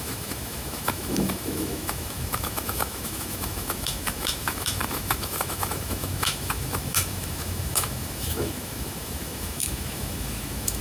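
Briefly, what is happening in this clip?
Metal spatula scraping and picking at pressed blush powder in a plastic compact.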